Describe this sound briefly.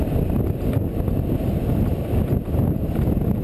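Wind buffeting a GoPro's microphone during a fast descent down a snow slope: a loud, steady low rumble.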